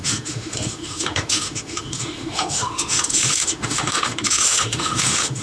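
White wrapping paper crinkling and rustling as a shawarma is rolled up in it by hand: a run of small crackles that gets busier about three and a half seconds in.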